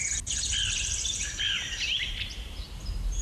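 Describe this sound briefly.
Birds singing: many short chirps and fast trills, repeated in phrases.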